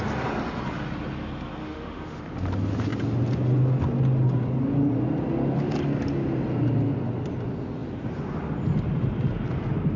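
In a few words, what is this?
car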